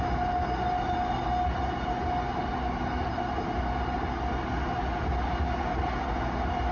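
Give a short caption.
Cabin running sound of a JR East E233-5000 series electric commuter train at steady speed: a continuous rumble of wheels on rail, with a whine held at one pitch throughout and a few faint knocks.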